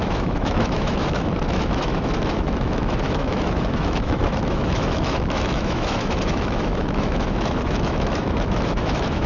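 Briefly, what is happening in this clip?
Wind buffeting a microphone held out of a moving passenger train, over the train's steady running rumble on the track.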